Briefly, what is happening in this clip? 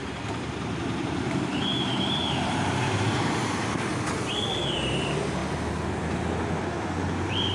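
Road traffic.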